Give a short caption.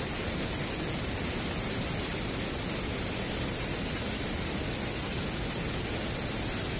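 Steady rushing of a waterfall and cascading water.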